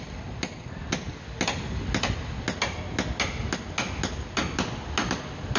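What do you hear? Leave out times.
Hammer blows on a construction site.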